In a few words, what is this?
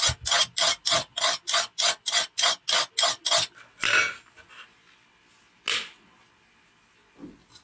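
hand file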